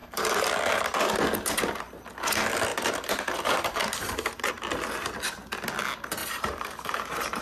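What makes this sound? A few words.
plastic packaging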